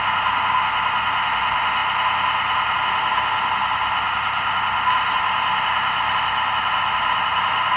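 A steady hiss of background noise with no distinct events.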